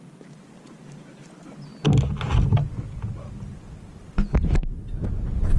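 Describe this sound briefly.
Handling noise from an action camera being picked up.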